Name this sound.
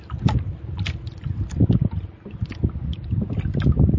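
wind and water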